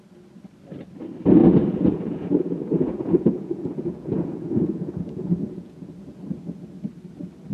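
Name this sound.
thunder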